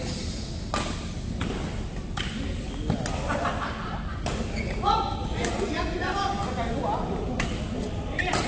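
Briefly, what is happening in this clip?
Badminton rackets striking a shuttlecock: sharp, irregularly spaced cracks, about a dozen, in a large hall, with people talking between the strokes.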